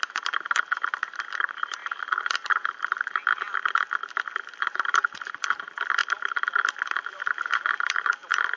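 Rain falling on the sea surface and on the camera, a dense, irregular crackle of many small drop impacts that runs on without a break.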